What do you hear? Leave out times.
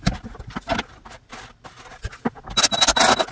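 Clamps and tools handled against the wooden cabinet tops: scattered light knocks and clicks.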